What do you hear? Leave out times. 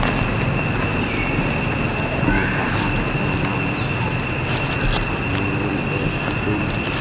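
Steady high-pitched insect drone, one unbroken tone with a fainter higher overtone, over scattered soft crackles of dry leaf litter and a few faint short chirps.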